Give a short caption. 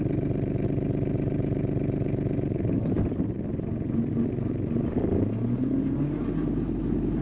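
Mahindra compact tractor's diesel engine running under load while pulling a brush hog through grass.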